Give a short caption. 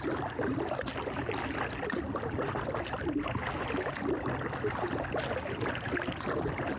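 Water splashing and trickling against the plastic hull of a Lifetime kayak as it is paddled along a calm river, a dense crackling wash of water close to the microphone.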